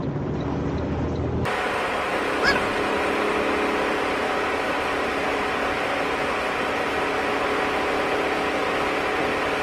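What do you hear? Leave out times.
Truck cab noise while driving on a highway: a low engine drone with road noise.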